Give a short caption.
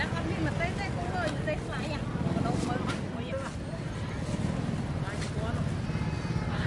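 Busy outdoor street-market ambience: a steady low rumble of street traffic under people talking nearby, with a few small clicks and rustles.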